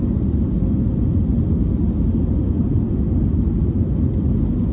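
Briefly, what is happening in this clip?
Steady cabin noise inside an Airbus A320neo (A320-251N) on approach, heard from a window seat over the wing: the deep, even hum of its CFM LEAP-1A engines mixed with the rush of air over the extended flaps.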